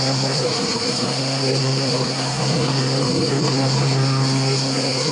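Steady background drone: a low hum with a continuous high-pitched shrill band above it, and faint short tones coming and going.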